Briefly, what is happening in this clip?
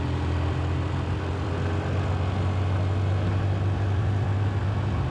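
Motor scooter ridden along a road, its engine running with wind rush over the microphone.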